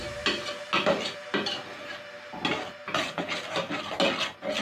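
A cooking spoon stirring and scraping thick curry in a stainless steel pot, in irregular strokes with light clinks against the pot's side. The curry is being cooked down until the oil separates.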